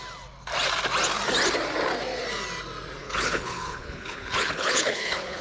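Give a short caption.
Arrma Outcast 8S brushless RC truck driven in repeated bursts of throttle. The motor and drivetrain whine rises and falls with each burst, along with tyre noise on concrete.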